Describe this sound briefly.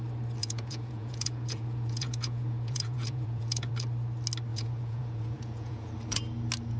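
Irregular metallic clicks and clinks of a socket wrench working a 13 mm bolt on a mini excavator's fan-belt tensioner.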